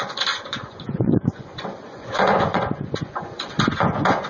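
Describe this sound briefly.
A dog climbing an aluminium stepladder, its paws and claws knocking and scraping on the metal rungs in short clattering bursts.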